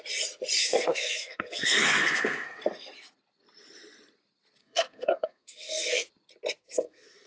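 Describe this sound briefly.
Hands rubbing and smoothing printed fabric onto a glued box side.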